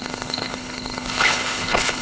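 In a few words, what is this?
cat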